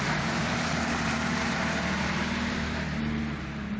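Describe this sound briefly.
Car driving through a flooded street, heard from inside the cabin.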